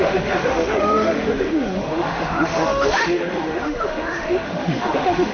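Overlapping chatter of several people talking at once, with a brief high rising call about two and a half seconds in.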